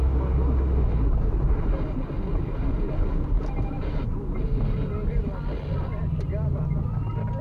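Car driving slowly, heard from inside the cabin: a steady low rumble of engine and tyre noise.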